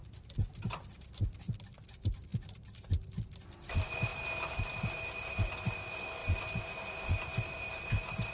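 Alarm clock ticking, then about four seconds in its alarm starts ringing, a loud steady ring that goes on until it cuts off suddenly near the end: the wake-up alarm.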